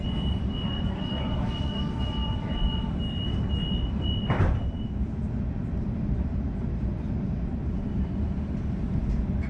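Inside a Sydney suburban train carriage: a steady low rumble, with a high, pulsing tone over the first five seconds and a single sharp thump about four and a half seconds in.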